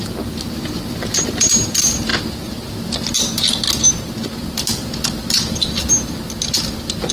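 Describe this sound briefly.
Irregular light metallic clicks and clinks of steel parts and hand tools on a mechanical seal and its bolts inside a centrifugal pump's bearing frame, as the seal is positioned and secured.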